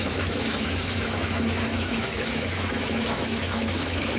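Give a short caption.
Bath tap running steadily, water pouring into a filling bathtub of foamy water.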